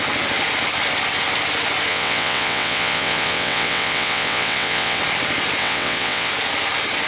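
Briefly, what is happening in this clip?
Band sawmill running steadily under power, its band blade sawing lengthwise through a trembesi (rain tree) log.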